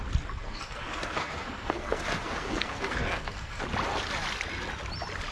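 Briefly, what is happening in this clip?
Wind gusting on the microphone, with small waves lapping and splashing against shoreline rocks.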